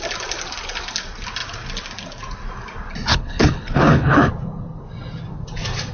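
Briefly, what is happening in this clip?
Wet concrete sliding and slopping out of a plastic bucket into a mold.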